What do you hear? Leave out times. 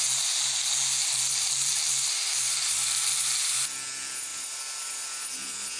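Electric angle grinder with a flap disc grinding a rusty metal belt-grinder platen, knocking down high spots raised by rust.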